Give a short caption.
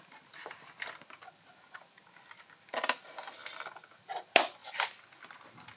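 Irregular clicks, taps and short rustles of small hard plastic objects being handled.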